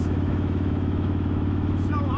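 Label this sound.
motorcycle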